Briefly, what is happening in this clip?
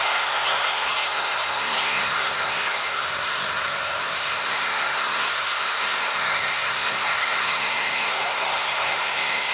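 Steady rushing noise of an electric blower running without a break, with faint steady whines over it.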